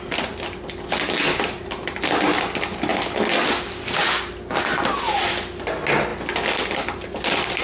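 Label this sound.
plastic bag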